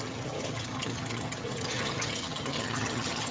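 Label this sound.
liquid pouring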